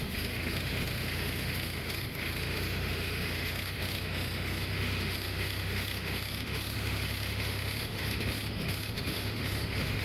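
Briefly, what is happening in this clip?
Tractor diesel engine running steadily, heard close up from the driver's seat as the tractor drives over the field.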